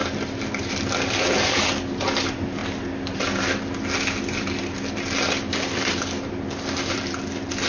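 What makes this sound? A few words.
coat wrap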